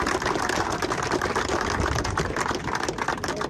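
Crowd applauding: many hands clapping at once in a dense, steady run of claps.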